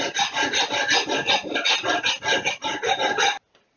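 Hand metal file rasping back and forth across a stainless-steel steak knife blade clamped in a vise, grinding the blade down to reshape the edge, in quick, even strokes. The filing stops abruptly shortly before the end.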